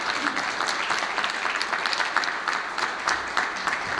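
An audience applauding, many hands clapping together, to close a speaker's talk; the clapping thins out and fades near the end.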